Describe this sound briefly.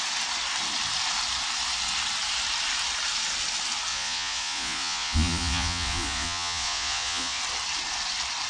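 Tomatoes, green chillies and garlic frying in an aluminium karahi: a steady sizzling hiss, with a few light clicks and a low knock along the way.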